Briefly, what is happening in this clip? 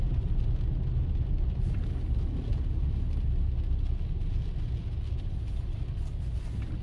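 Car driving, heard from inside the cabin.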